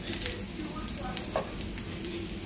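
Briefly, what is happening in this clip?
Hot oil sizzling in a frying pan used for pan-frying breaded chicken nuggets, with many scattered sharp pops.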